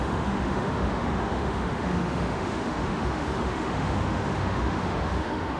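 Steady outdoor airport and traffic background noise: an even roar with a faint low hum in it now and then and no distinct event.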